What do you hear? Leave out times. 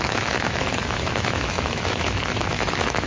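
Steady rain with a dense patter of individual drops hitting close by, over a steady low rumble.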